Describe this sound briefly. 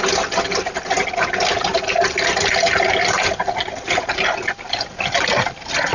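Water splashing and running in a kitchen sink as soaked raspberries are drained, with small clicks and knocks throughout.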